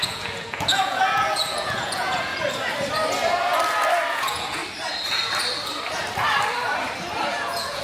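Indoor basketball game: overlapping voices of players and spectators calling out, with a basketball bouncing on the court now and then, all echoing in a large gym.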